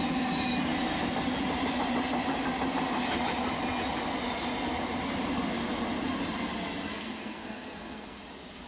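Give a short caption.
Indian Railways EMU local train passing close.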